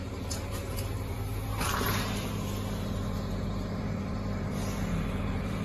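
A steady low mechanical hum, with a brief rushing noise about one and a half seconds in.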